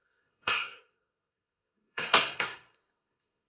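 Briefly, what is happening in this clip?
Cooked king crab shell being cracked and snapped apart by hand.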